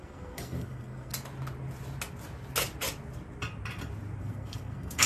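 Cordless drill/driver running at low speed as it backs bolts out of a small KTM 50cc two-stroke engine, with a string of sharp clicks and knocks of the tool and metal parts, the loudest about five seconds in. The bolts come out with no effort at all.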